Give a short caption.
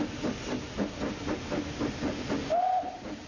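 Narrow-gauge steam locomotive working a train.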